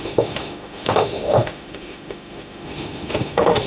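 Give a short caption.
Plastic housing parts and the motor and switch assembly of a Makita DTD156 impact driver clicking and knocking against each other and a steel worktop as they are handled and lifted out. Irregular clicks and knocks.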